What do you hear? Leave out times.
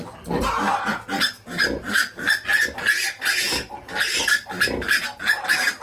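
Piglets squealing and grunting in many quick, short calls.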